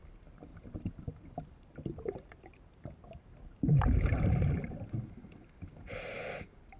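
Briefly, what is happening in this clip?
Scuba diver breathing through a regulator underwater.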